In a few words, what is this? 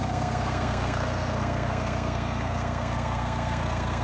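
lawn tractor engine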